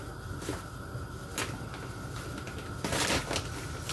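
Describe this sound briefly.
Kitchen work sounds: scattered clicks and light clatter.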